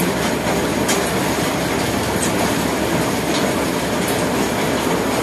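A steady rumbling background noise with a few faint clicks about a second apart.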